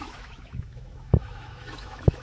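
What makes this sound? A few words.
waves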